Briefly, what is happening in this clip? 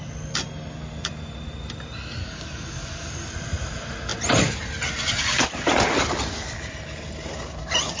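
Traxxas Revo 2.0 RC truck running on the street, its motor whining up in pitch as it accelerates, with several louder stretches as it speeds past on the pavement.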